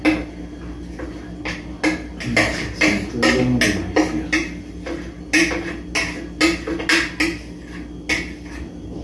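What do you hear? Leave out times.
Irregular clicks and knocks of a bowl and a glass blender jar knocking together as sweet corn kernels are poured and tapped into the jar.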